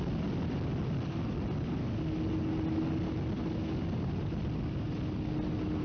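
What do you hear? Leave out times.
Yamaha Fazer 600's inline four-cylinder engine under way.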